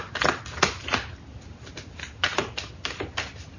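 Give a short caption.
Tarot cards being shuffled by hand, faintly.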